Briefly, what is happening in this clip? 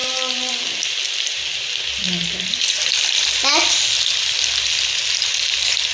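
Batter-coated fish pieces deep-frying in hot oil in a wok: a steady, dense sizzle.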